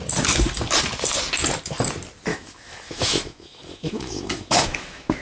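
Two French bulldogs making short, irregular breathy noises.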